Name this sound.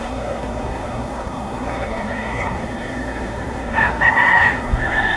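rooster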